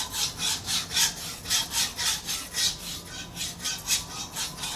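Shun Premier chef's knife blade stroked back and forth on a fine 6000-grit whetstone: a steady run of soft scraping strokes, about three or four a second, not very loud.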